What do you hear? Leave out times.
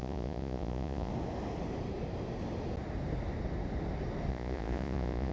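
Ocean surf breaking and washing over a rocky shore in a steady, continuous rush, with wind buffeting the microphone.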